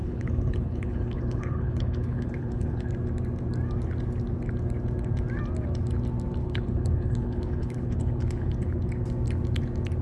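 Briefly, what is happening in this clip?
A cat chewing and lapping wet food from a metal dish close to the microphone: a continuous run of small wet, irregular clicks and smacks, over a steady low background rumble.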